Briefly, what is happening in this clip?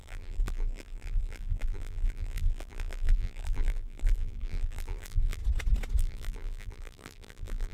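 Kansept Model 6 folding knife blade shaving curls off a pine stick: a long run of repeated slicing strokes of steel paring wood. The pressure behind the strokes builds as it goes on.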